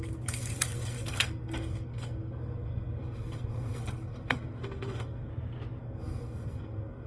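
Light handling noises: rustling and a few sharp clicks, the sharpest about four and a half seconds in, over a steady low hum.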